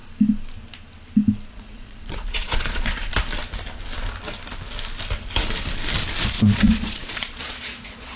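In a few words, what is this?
plastic wrap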